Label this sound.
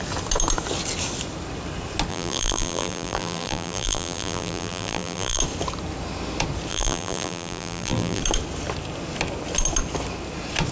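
ratchet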